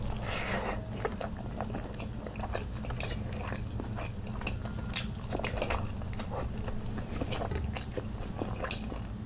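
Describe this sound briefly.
Close-miked chewing of a mouthful of butter chicken and fried rice eaten by hand: wet mouth sounds with many short sharp smacks and clicks at an uneven pace. A steady low hum lies underneath.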